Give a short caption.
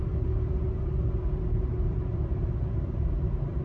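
Car cabin road noise while driving: a steady low rumble of tyres and engine, with a faint hum that wavers up and down in pitch.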